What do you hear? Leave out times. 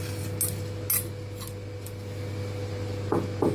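Steel spoon knocking and scraping against an iron kadai and a steel plate as the roasted neem flowers are scraped out: a handful of sharp clicks and knocks.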